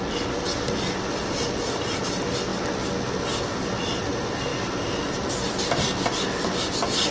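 Water-soluble oil pastel scratching and rubbing faintly across paper in short strokes, busier near the end, over a faint steady hum.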